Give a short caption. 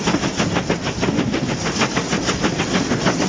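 GWR 5600 class 0-6-2 tank engine 5643 running, heard from an open carriage window right behind it: rapid, steady exhaust beats and wheel clatter over the rails.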